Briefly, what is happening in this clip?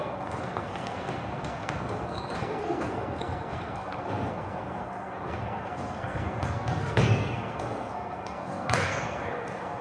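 Basketball game sounds in a gym: the ball bouncing on the hardwood floor, short high sneaker squeaks, and players' indistinct voices and calls, all echoing in the hall.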